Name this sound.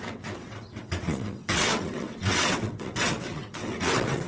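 cordless drill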